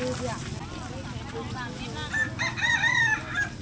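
A rooster crowing once, a single drawn-out call of a little over a second starting about two and a half seconds in, over a low background rumble and faint market chatter.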